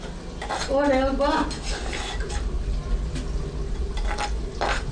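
A metal spoon clinking and scraping against a bowl as a mixture is stirred in it, in many short repeated strokes. A person's voice is heard briefly about a second in.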